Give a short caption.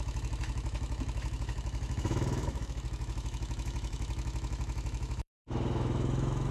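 ATV engine running steadily while being ridden, over a broad noise from the ride.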